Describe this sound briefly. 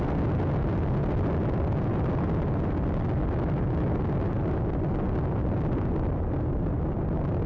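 Space Shuttle Atlantis's rocket engines during ascent, its two solid rocket boosters and three main engines: a loud, steady, deep rumble.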